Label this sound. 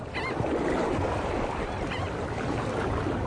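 bird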